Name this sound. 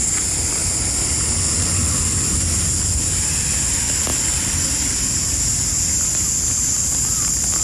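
insects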